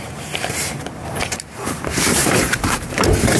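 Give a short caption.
Handling noise from moving about inside a car.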